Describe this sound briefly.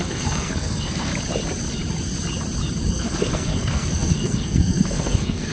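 Small river waves lapping and splashing against a rocky bank, a steady wash of water with many small splashes.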